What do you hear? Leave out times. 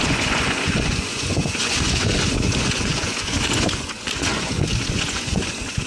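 Mountain bike rolling fast along leaf-covered dirt singletrack: a steady rush of tyres through dry fallen leaves and dirt, broken by frequent knocks and rattles from the bike over roots and bumps.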